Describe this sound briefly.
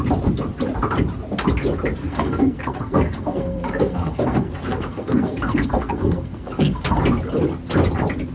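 Small waves lapping and slapping against the hull of a small fishing boat, with irregular knocks and splashes.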